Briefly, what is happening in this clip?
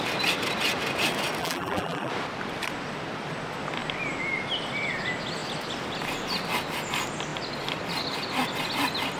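Steady rush of a river with short bird chirps.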